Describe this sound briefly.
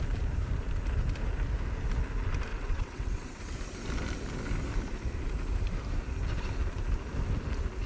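Wind buffeting the microphone and tyres rumbling over a dirt trail as a mountain bike descends, with a few sharp knocks and rattles from the bike over bumps.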